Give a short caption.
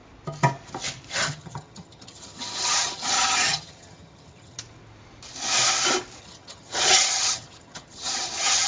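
Cast-aluminium intake manifold of a 1990 Saab 900S being pushed back and forth by hand on a sheet of sandpaper, a rasping scrape with each stroke and short pauses between strokes. The sanding is flattening the manifold's warped gasket face, the cause of a vacuum leak.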